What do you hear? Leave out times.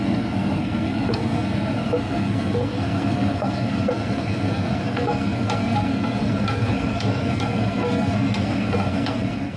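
Chopped garlic frying in hot oil in a nonstick frying pan, sizzling steadily, with a wooden spatula stirring, scraping and tapping against the pan.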